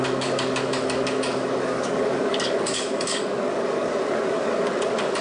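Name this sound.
hammer on anvil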